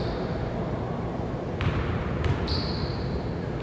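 A basketball bouncing on a hardwood court, two sharp bounces about two seconds in, with short high sneaker squeaks over a steady gym hum.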